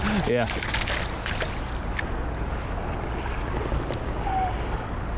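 Steady rush of a shallow, rocky stream's current flowing over stones.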